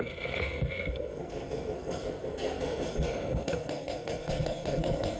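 Airsoft gunfire: a few scattered sharp clicks, then, past halfway, a rapid even string of shots at about seven a second lasting nearly two seconds.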